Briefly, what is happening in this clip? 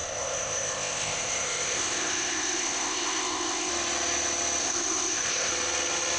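Scale MD 500D RC helicopter in flight: a steady high-pitched whine over rotor hiss, swelling and fading as it moves closer and farther.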